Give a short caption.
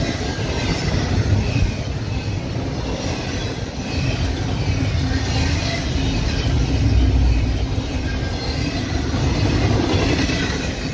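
Long intermodal freight train of double-stacked container well cars and trailer-carrying flatcars rolling past at close range.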